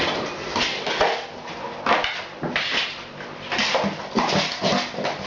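Cats mating, with short repeated cries coming about two a second.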